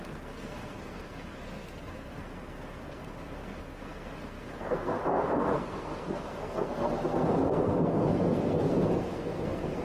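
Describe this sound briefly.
Thundersnow: thunder during snowfall.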